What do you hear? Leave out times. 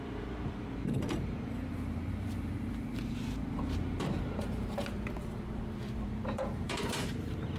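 Metal clinks and clanks from handling a steel grill-mounting bracket, its retaining pins pulled and its support arms and the grill box moved, over a steady low hum. A few sharp clanks.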